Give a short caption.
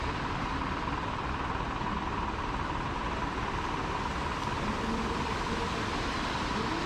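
Steady street noise in heavy rain: a continuous hiss of rain and passing traffic over a low rumble, with a faint steady hum.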